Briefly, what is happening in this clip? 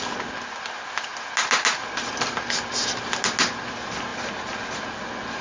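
A soldering iron's tip scraped and tapped against a small metal tin on the bench.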